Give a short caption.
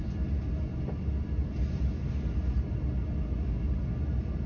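Steady cabin noise inside an Embraer E195 airliner on approach: a low rumble of airflow and the CF34 turbofan engines with a faint steady whine above it. A few brief faint clicks come through, about five in all.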